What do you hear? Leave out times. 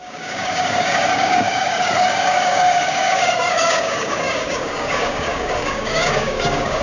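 Bernese Oberland Railway electric train standing at the platform, its electrical equipment giving a steady whine.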